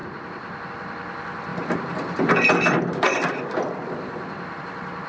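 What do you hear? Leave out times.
Tugboat's engines running steadily.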